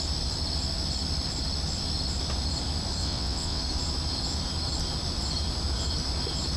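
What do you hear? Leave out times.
Night insect chorus: a steady high-pitched trill.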